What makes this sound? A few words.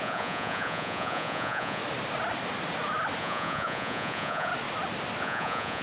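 frog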